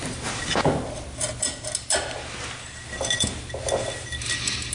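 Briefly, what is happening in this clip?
Metal engine parts and hand tools clinking and knocking irregularly while the cylinder is fitted onto the top end of a 2005 Polaris Sportsman 500 engine, over a faint steady low hum.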